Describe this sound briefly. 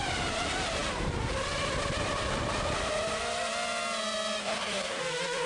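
Quadcopter drone's electric motors.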